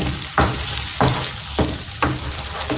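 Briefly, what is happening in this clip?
Thick tomato curry sauce sizzling in a frying pan while a wooden spatula stirs and scrapes through it. The spatula knocks against the pan again and again.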